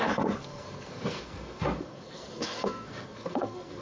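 Sticks of firewood knocking and clattering as they are pushed into a wood-fired clay stove: half a dozen separate knocks, with a sharp one near the three-second mark.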